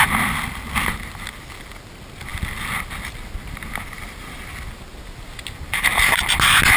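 Rustling, scuffing and scattered clicks of gear being handled by hand. A quick run of sharp knocks and clatters comes near the end.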